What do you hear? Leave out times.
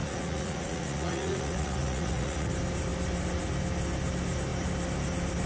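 Haas VF-3SS CNC vertical machining center running as its table traverses slowly along the X axis under servo drive: a steady mechanical hum with a constant tone and a faint fine high flutter.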